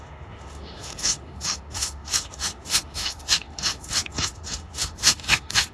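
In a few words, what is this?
knife scraping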